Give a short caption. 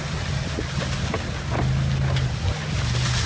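Small engine of an off-road vehicle running steadily at low speed while driving over a leaf-covered woodland trail, with scattered sharp clicks and knocks.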